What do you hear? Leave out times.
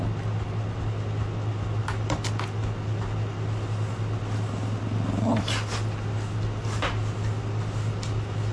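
A steady low machine hum runs throughout.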